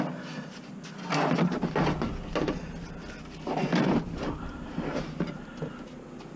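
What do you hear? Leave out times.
Irregular knocks, clicks and rubbing, as of hard objects being handled and moved about.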